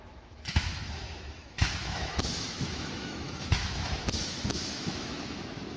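Aerial fireworks shells bursting overhead: about seven sharp booms at uneven intervals of roughly a second, each trailing off in a rolling echo.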